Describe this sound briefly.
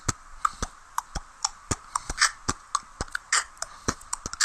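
A person beatboxing: a fast stream of mouth clicks and percussive hits.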